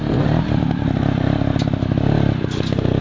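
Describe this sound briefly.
Dirt bike engines revved in quick repeated blips.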